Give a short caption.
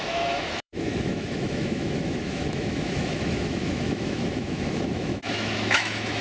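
Surf breaking on a sandy beach.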